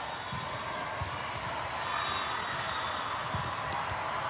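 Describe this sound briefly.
The continuous din of a large hall full of volleyball courts: many voices of players and spectators blended together, with frequent short thuds of volleyballs being struck and bouncing, and brief high-pitched squeaks throughout.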